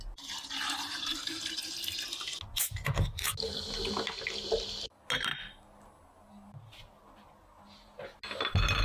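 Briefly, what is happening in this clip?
Liquid pouring and splashing, a vinegar-water pickling brine, broken up by knocks and clinks of kitchenware and glass; the sound comes in short stretches that start and stop abruptly.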